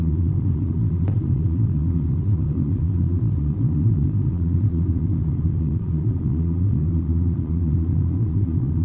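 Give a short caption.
Steady low drone of an airliner in flight heard from inside the cabin: engine and airflow noise, even and unchanging.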